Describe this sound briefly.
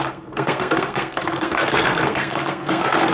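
Wooden blocks are set down on a table, a few sharp separate knocks.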